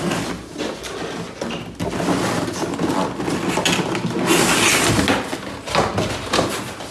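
Cardboard handling: an inner cardboard tray sliding out of a snug printed outer box, with scraping, rubbing and light knocks of cardboard, loudest about four and a half seconds in.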